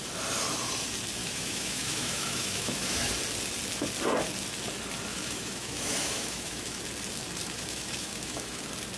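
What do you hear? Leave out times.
Pancake batter sizzling as it is ladled into a hot non-stick frying pan.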